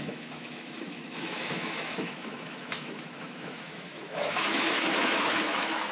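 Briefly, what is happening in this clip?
Ice cubes clattering out of a motel ice machine's hopper into a plastic bucket in several rushes.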